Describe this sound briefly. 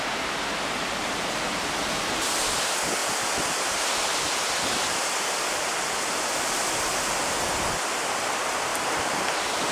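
Steady rush of strong wind and heavy surf from a storm-whipped sea, with the wind buffeting the microphone.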